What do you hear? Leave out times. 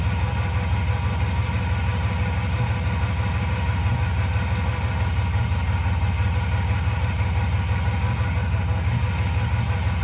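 A pickup truck's engine idling steadily, the running truck in a jump-start hookup with jumper cables.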